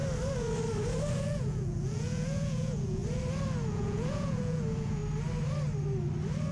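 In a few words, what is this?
racing drone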